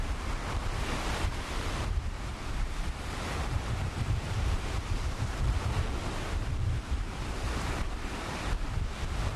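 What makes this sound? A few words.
ocean waves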